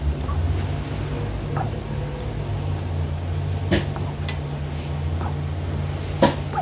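Steady low machine hum with a few light clicks and taps: a sharp click about four seconds in and a louder one near the end.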